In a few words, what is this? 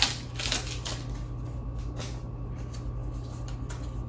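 booster pack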